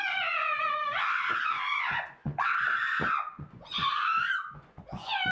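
A man's high falsetto voice letting out wordless cries: one long, drawn-out cry lasting about two seconds, then several shorter ones.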